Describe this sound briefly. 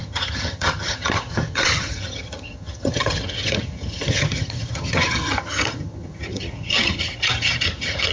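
Scissors cutting a folded sheet of paper, with the paper handled and creased between cuts.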